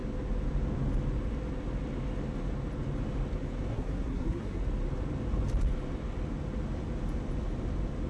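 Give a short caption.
Car driving at speed on an expressway, heard from inside the cabin.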